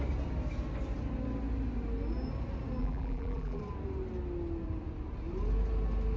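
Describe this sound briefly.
Interior sound of a Mercedes-Benz OH1830LE city bus under way, its OM926 inline-six diesel and ZF Ecomat automatic heard from the passenger saloon over a steady low rumble.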